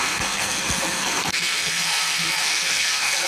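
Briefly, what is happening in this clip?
Forest stream water running with a steady hiss, with a few faint clicks.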